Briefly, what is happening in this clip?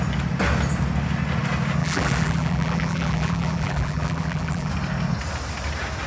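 Slow-moving freight train of covered hopper cars rolling by with its diesel locomotive.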